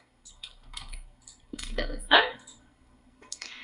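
A few light computer mouse clicks as the on-screen word list is moved along, with a short voiced hum about two seconds in.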